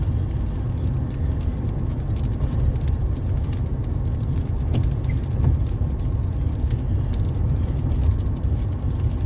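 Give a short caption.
Steady low rumble of a truck driving at road speed, heard from inside the cab: engine and tyre noise with a few faint ticks.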